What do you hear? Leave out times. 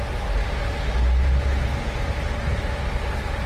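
A coach bus idling at the kerb, a steady engine drone with a constant hum, over passing street traffic.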